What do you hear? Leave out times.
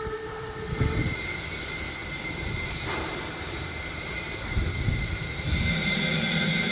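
Steam hissing steadily from the 1909 steam locomotive A 428 as it stands in steam.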